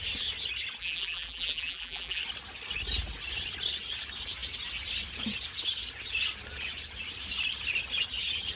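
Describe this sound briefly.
A flock of budgerigars chattering and chirping, many birds at once in a dense, unbroken warble.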